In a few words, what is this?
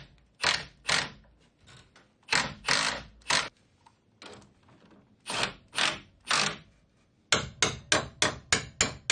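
hammer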